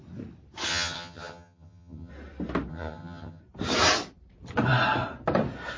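A man's heavy, rasping breaths and groans, with four loud ones spread through, and a brief knock a little before the middle.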